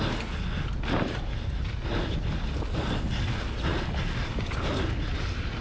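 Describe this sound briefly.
Wind buffeting the microphone of a mountain bike descending a dirt trail at speed, with repeated clatters and knocks as the bike rattles over the rough ground.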